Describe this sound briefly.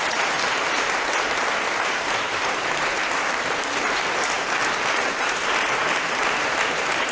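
Audience applauding: many people clapping steadily, starting abruptly.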